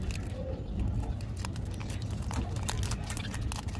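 Purple plastic wrapper and inner foil of a small Cadbury Dairy Milk bar crinkling as fingers peel it open, in quick irregular crackles.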